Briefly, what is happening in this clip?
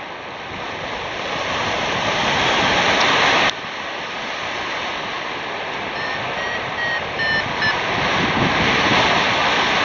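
Wind rushing over the microphone of a paraglider in free flight, swelling and fading.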